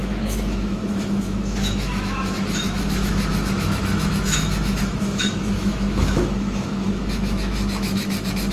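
Pen strokes on paper as a drawing is made, over a steady low hum.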